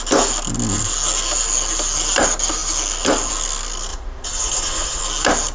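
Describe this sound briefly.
Sharp plastic clicks from a Panasonic mechanical 24-hour timer switch being set by hand, as its dial is turned and the segment pins are pushed in or out.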